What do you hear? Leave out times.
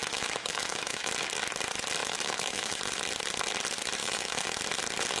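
A firework fountain burning, giving a dense, rapid crackle over a steady hiss of sparks.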